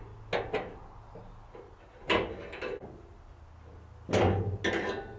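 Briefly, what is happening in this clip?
Scattered metal clicks, scrapes and taps of a screwdriver working on the wiper linkage clips through the steel cowl vent of a 1967-72 Chevy truck.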